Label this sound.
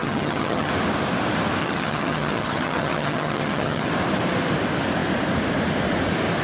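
ocean waves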